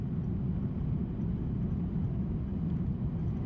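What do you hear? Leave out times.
Airbus A340-600 at takeoff thrust from its four Rolls-Royce Trent 500 engines, heard inside the cabin as a steady low rumble while the takeoff roll ends, the aircraft lifts off and climbs out.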